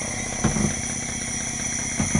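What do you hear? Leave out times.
Compressor nebulizer running with a steady hum and hiss.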